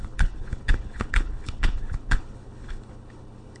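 A tarot deck being shuffled by hand: a quick run of sharp card slaps, about four or five a second, that stops a little over halfway through.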